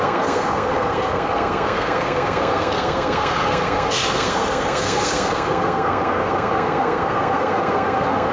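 Interior running noise of a Bristol VR double-decker bus: a steady engine drone, with two short hisses about three and a half and four and a half seconds in.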